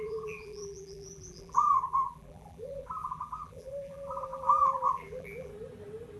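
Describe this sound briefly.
Zebra doves (local Javanese perkutut) cooing.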